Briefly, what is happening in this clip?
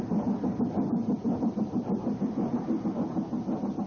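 Steam locomotive working.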